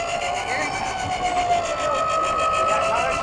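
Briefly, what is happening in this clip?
Electric deep-drop fishing reel motor winding in line against a hooked fish on a heavily bent rod. It makes a steady high whine that sags slightly in pitch a couple of times.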